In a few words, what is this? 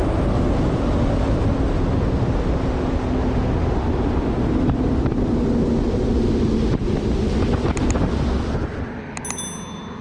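outboard motor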